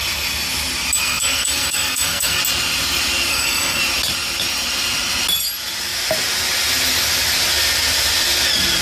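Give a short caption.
Hand hammer striking a red-hot steel wangkil blade on an anvil while forging it: scattered sharp metallic blows.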